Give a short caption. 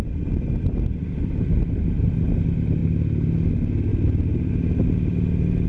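Harley-Davidson Sportster Iron 883's air-cooled 883 cc V-twin running steadily at road speed, heard from the rider's seat. Its pitch shifts slightly a few times.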